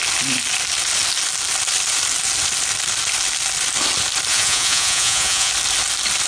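Pieces of marinated meat sizzling steadily in a frying pan over a wood-fired rocket stove, with scattered small pops and crackles.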